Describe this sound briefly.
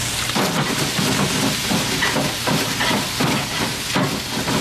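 A water-dipped bristle grill brush scrubbing hot grill grates: a steady sizzle and hiss of water on the hot metal, broken by irregular sharp clicks and knocks as the brush scrapes and strikes the grate bars.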